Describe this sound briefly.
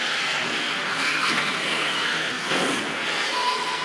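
RC 4x4 short course trucks running around the track: a steady hiss of tyres and motors with faint rising and falling whines.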